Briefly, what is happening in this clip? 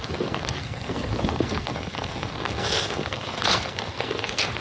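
Steady rain falling on pond water and into a wooden boat, with a few sharp knocks and splashes as branches are pulled about in the boat.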